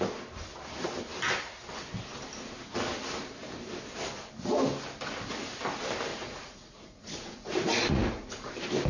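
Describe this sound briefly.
Kriega R30 backpack being handled and cinched down: scattered knocks, clicks and rustles of its straps, buckles and fabric.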